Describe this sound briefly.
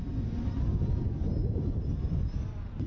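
Gravely Atlas utility vehicle's engine running as it drives over a rough field track, with a steady rumble and pitch that rises and falls with the throttle.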